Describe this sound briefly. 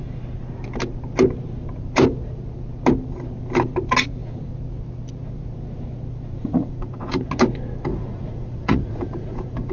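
Irregular light clicks and taps of small plastic and metal parts as a new inkjet print head is fitted into the printer carriage and its cables plugged in.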